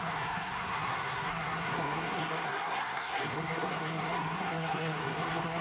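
Wall-hung toilet flushing: a loud, steady rush of water with a low hum underneath, held while the flush button is pressed.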